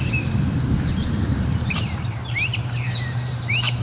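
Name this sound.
honey bees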